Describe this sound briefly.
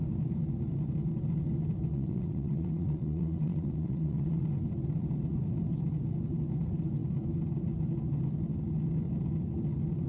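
Steady low rumble and rush of engine and airflow noise inside the cabin of a Boeing 747-8i with its four GEnx-2B engines running, holding even in pitch and level.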